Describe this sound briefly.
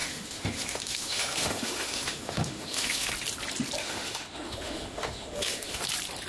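Water poured from a mug over a person's head, splashing and trickling down, with several separate pours.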